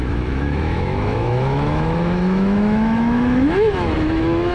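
Motorcycle engine accelerating, heard from on the bike, its pitch climbing steadily for about three and a half seconds. It then rises and drops back in a quick blip and holds at a steady higher pitch.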